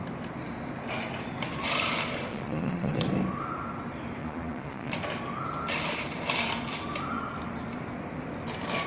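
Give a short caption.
Ice cubes picked out of a plastic bowl and dropped one by one into a glass, clinking and knocking at irregular intervals over a steady low hum.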